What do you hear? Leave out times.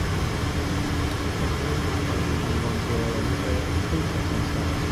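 Steady engine and airflow noise inside a Learjet cockpit in flight: a constant low hum under an even rushing hiss.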